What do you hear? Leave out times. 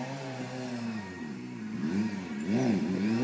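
Stunt motorcycle's engine revving in quick throttle blips, the pitch rising and falling several times as it is held in wheelies.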